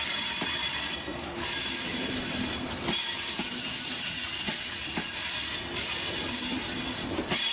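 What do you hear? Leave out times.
Broad-gauge PT INKA-built passenger coaches rolling past close by on a curve. The wheels rumble and clatter on the rails, swelling each time a bogie goes by, over a steady high-pitched wheel squeal from the curve.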